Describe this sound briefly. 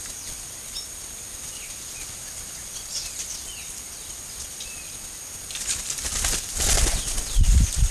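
Wing flaps of a large bird flying close to the trail camera.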